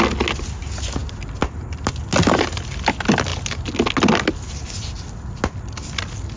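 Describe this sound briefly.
Dry lumps of white Turkestan edible clay being split and broken apart: irregular sharp cracks and short crunching, crumbling bursts, with a few pauses.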